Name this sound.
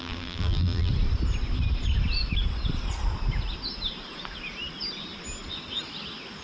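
wind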